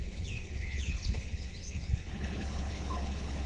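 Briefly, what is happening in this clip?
Birds calling outdoors.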